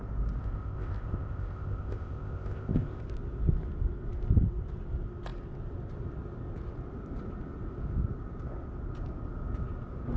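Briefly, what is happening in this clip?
Outdoor traffic ambience: a steady rumble of car traffic and wind on the microphone, with faint footstep clicks and a few low thumps of wind gusts.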